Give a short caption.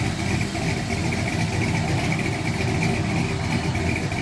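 Ford 3.0 L Vulcan V6 idling steadily, its accessory belt running on newly fitted Jet underdrive pulleys with a shorter belt.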